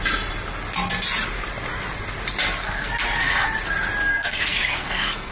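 Masala bondas deep-frying in hot oil in a kadai, a steady sizzle, with a metal spoon clinking and scraping against the pan several times as the bondas are stirred.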